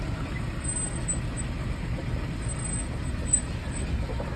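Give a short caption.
A car's engine running slowly as it trails a leopard along a dirt track, a steady low rumble.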